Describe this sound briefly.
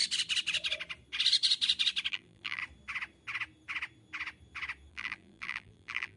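Long-tailed shrike (cendet) singing: two bursts of fast, scratchy chattering.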